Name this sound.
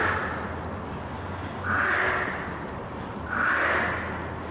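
hawking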